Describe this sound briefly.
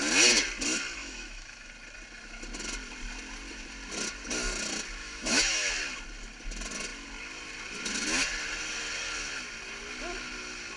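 Yamaha YZ250 two-stroke dirt bike engine revving up and down over and over as the bike picks its way along a rocky single track, with occasional sharp knocks.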